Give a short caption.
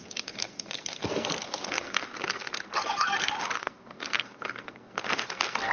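Clear plastic bag of cereal and milk crinkling and rustling as a spoon scoops cereal out of it, with crunching.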